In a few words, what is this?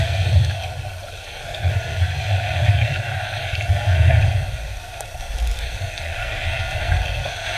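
sea water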